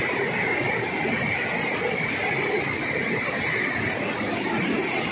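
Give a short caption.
Rushing white water of a rocky mountain river, a steady roar of rapids pouring over and around boulders.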